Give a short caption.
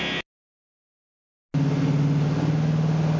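Twin-turbo 363 cubic inch Ford Windsor V8 running under load on a chassis dyno, driving the rollers.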